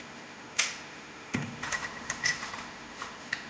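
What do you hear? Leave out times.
Light clicks and knocks of plastic and metal RC buggy parts being handled on a workbench.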